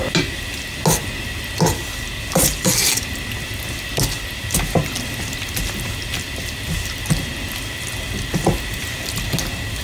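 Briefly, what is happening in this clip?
A metal spoon stirring a thick chili seasoning in a stainless steel bowl, with scattered sharp clinks and soft scraping against the bowl.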